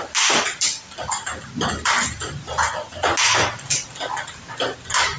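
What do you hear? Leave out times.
Table tennis multiball drill: a quick, irregular run of sharp clicks as balls are fed onto the table, bounce and are struck by paddles.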